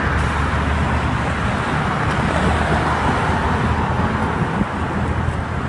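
Steady outdoor street noise on a phone microphone: a low wind rumble with a hiss like distant traffic, unchanging throughout.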